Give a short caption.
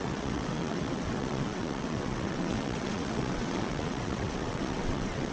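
Steady rush of flowing river water, with a few faint clicks scattered through it.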